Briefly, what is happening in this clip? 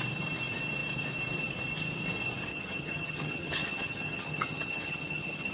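Insects droning: a steady, unbroken high-pitched buzz on several pitches at once, with a few faint clicks and rustles.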